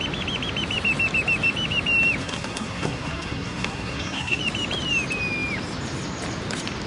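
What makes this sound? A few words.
bird call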